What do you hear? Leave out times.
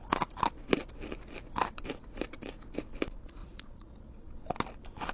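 Close-miked crunching and chewing of a dry grey chunk of edible clay, a dense run of sharp crackles.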